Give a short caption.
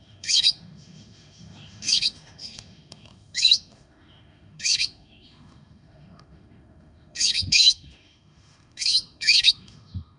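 Pet budgerigars giving short, sharp chirps.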